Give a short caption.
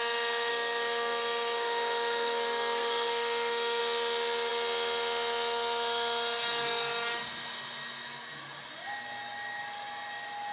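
CNC router spindle milling a furniture facade panel: a steady high machine whine with a loud cutting hiss, run at the toughest settings tried.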